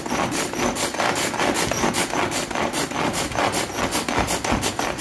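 Pigeon pull-cord vegetable chopper worked in quick repeated pulls, about four a second, its blades spinning in the plastic bowl to mince onion, ginger, garlic and green chillies fine.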